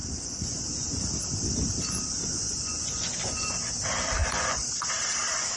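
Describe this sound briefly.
Cat eating dry kibble from a ceramic bowl: scattered crisp crunches and clicks, with a few low knocks against the bowl, over a steady high hiss.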